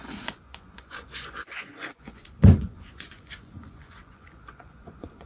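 Paper and card stock rustling and sliding as a layered card panel is handled and set into place for gluing, with one sharp thump on the work table about halfway through, followed by a few faint taps.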